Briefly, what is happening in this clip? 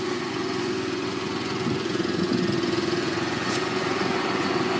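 A motor vehicle's engine running steadily with a low hum.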